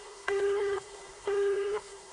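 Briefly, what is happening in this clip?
Telephone busy tone.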